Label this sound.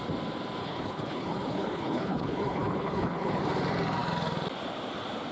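engine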